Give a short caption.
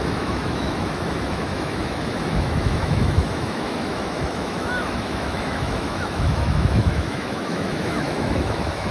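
Ocean surf breaking and washing up a sandy beach, a steady rushing.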